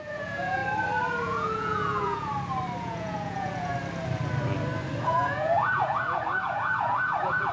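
Police vehicle sirens in slow rising and falling wails, several overlapping, then switching to a fast yelp of about two to three cycles a second near five and a half seconds in, over a low vehicle rumble.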